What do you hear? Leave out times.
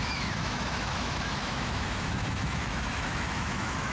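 Steady wind noise over the microphone, with a low rumble of road traffic beneath it.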